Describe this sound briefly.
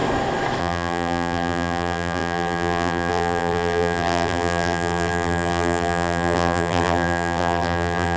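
Chairlift terminal machinery running: a steady mechanical hum made of several held tones over a noisy rumble, growing slightly louder.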